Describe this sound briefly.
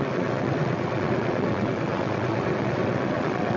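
A motorboat's engine runs steadily under a rush of wind on the microphone and water.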